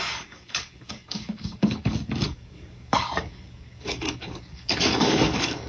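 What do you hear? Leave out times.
Cat breakfast being made ready by hand: a run of small clicks, knocks and rustles of packaging and dishes.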